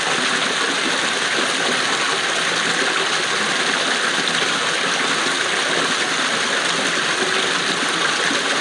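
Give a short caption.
Small creek waterfall: thin streams of water pouring over rocks and splashing steadily into a shallow pool.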